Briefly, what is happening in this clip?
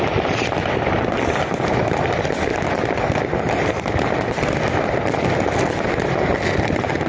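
Massed fireworks, rockets and ground fountains among them, with many going off at once in a dense, unbroken crackle of bangs that never pauses.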